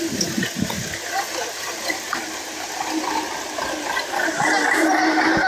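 Rain falling, with scattered short clicks of drops, growing louder near the end.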